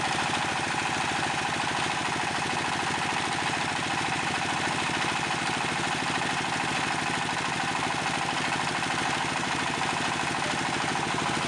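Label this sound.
diesel engine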